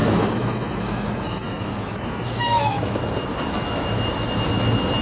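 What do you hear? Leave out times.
Steady engine rumble and road noise from motor vehicles.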